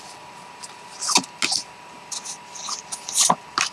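Osho Zen Tarot cards being drawn from a fanned deck and laid on a wooden table: short sharp card snaps and brief slides, a few about one and a half seconds in and a quicker cluster near the end. A faint steady tone hums underneath.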